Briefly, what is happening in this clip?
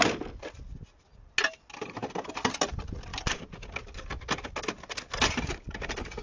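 Hand tin snips cutting thin sheet metal for a rain head: a run of irregular crunching snips and metallic clicks, with a few sharper clacks as the metal pieces are handled.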